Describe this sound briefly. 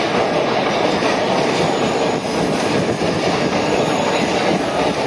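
Coupled E5 and E6 series Shinkansen train moving along the platform close by, a steady, unbroken running noise of wheels on rail and traction equipment.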